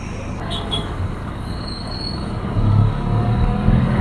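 Road traffic engines running as vehicles move off, with a louder engine pulling away about three seconds in.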